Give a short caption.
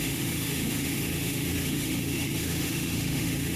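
Engine of a bangka outrigger boat running steadily while under way, with a constant hiss over it.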